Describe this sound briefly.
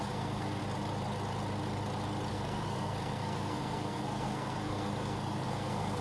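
Lawn mower engine running steadily, close and loud.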